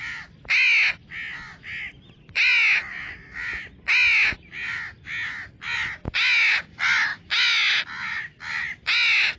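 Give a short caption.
Fledgling house crow giving harsh, repeated begging caws with its gape open and wings spread.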